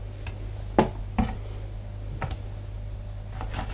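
Kitchen knife cutting orange pieces on a wooden cutting board: a few sharp taps as the blade strikes the board, the clearest about a second in, again just after, and once more midway, with fainter ticks between.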